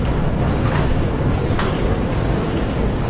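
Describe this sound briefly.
Industrial machinery ambience.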